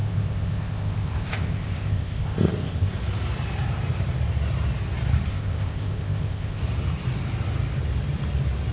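Police motorcycles riding past slowly in a line, their engines running steadily at low speed.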